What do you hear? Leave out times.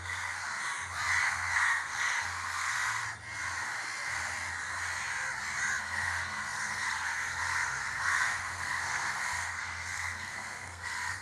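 Many crows cawing over and over, the calls overlapping into a constant din.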